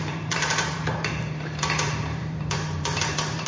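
Chain hoist's steel hand chain pulled hand over hand, the links clinking and clattering in repeated short bursts as load is taken up on the hook under test, over a steady low hum.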